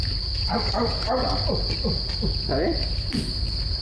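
Steady high-pitched insect drone with a few faint, short cooing calls from a young monkey, a cluster about a second in and one more near three seconds.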